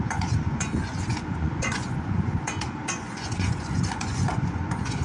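Metal spoon stirring grapes in a stainless steel bowl: irregular clinks and scrapes of spoon against the steel as the fruit is tossed in dressing.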